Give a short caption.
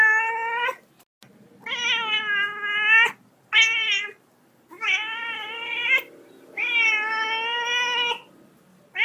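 A cat meowing over and over.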